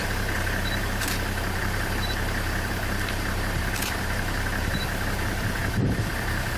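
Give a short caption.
Vehicle engine idling steadily.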